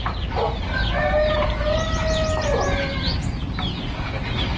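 Chickens clucking, a run of short rising and falling calls with one long drawn-out call in the middle, and two light clicks about half a second in.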